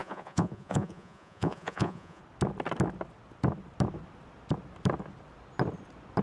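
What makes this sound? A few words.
mallet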